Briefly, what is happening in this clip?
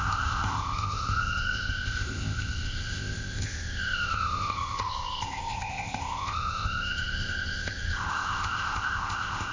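Siren-like wail.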